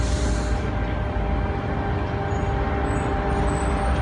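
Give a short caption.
Sydney Trains Tangara electric train running slowly into the platform and drawing to a stop: a steady hum with a faint steady whine.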